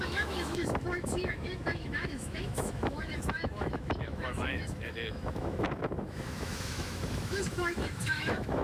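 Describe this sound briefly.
A tour vehicle's engine running with a low rumble, under wind buffeting the microphone, with indistinct voices of people around.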